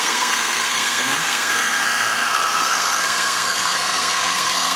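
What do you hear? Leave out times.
Electric hand drill, its trigger worked by a servo, spinning up and turning a spool to wind solder at about half speed, a steady whine.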